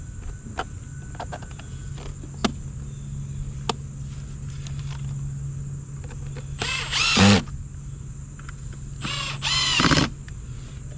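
Milwaukee cordless drill/driver driving screws in two short bursts about two and a half seconds apart, its motor pitch sweeping as it runs. Light clicks and taps of handling come before the first burst.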